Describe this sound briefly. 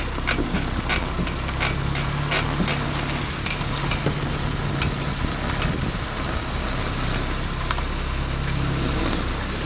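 Honda car's engine running, heard up close beside the front wheel: a steady low hum with irregular sharp knocks over it, the knocking noise the car is making.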